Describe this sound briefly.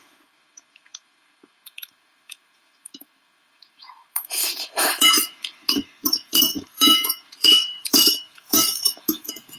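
Metal fork and spoon clinking against a ceramic plate while twirling noodles.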